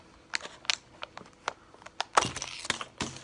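Scattered light clicks and crinkles of a small plastic hook packet being handled, with a louder cluster of rustles about two seconds in.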